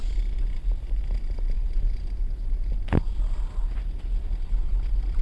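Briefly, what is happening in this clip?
Low, muffled rumble heard from behind a closed cabin window on a ship at sea, with a few faint clicks.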